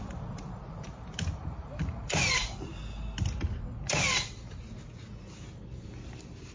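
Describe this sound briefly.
Cordless nail gun firing nails into a wooden door frame.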